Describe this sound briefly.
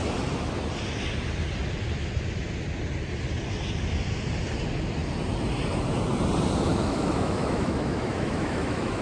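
Ocean surf breaking and washing up a sandy beach, a continuous rushing that swells and eases, with wind rumbling on the microphone.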